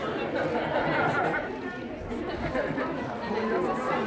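Indistinct chatter of several people talking at once, with no single voice clear.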